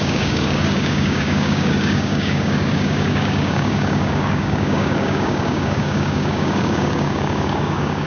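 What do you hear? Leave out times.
Douglas DC-3's twin Pratt & Whitney radial engines running steadily while the aircraft taxis, an even, unbroken drone.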